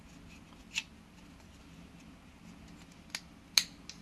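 A few sharp clicks and taps from phone accessories being handled, the loudest near the end, over a steady low hum.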